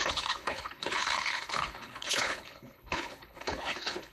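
Clear plastic blister packaging being flexed, twisted and pulled apart by hand: a run of irregular crinkles and crackles with a few sharper snaps, loudest about two and a half seconds in.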